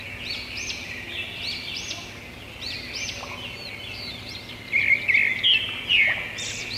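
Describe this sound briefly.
Small birds chirping and twittering in repeated quick clusters of short high notes.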